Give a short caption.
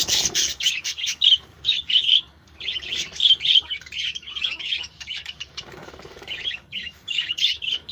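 A flock of budgerigars chattering and warbling in an aviary.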